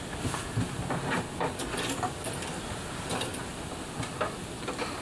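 Light, irregular clicks and taps of hands handling the thread and plastic parts while threading a Brother FS60X sewing machine, over a steady faint hiss.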